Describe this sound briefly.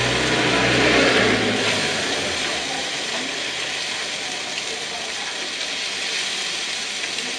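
A pan of potatoes, peas, bacon, egg and cheese sizzling with a steady hiss.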